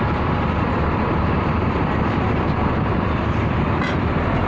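Steady rumble of a vehicle engine running nearby, with a few faint scrapes of shovels in sand and gravel.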